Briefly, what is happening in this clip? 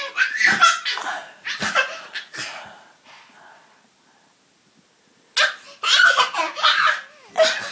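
A toddler laughing in two bouts.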